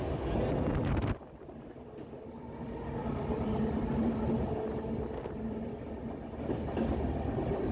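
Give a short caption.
Passenger train running at speed, heard from an open coach doorway: a steady rumble with the clickety-clack of wheels over rail joints.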